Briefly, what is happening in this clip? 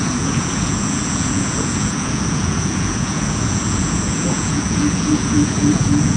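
Insects, likely crickets, trilling steadily in high pitched tones.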